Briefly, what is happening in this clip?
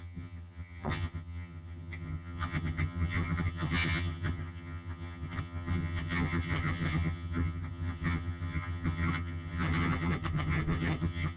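Wind buffeting the microphone during a fast ski run, with skis scraping and chattering over chopped-up snow.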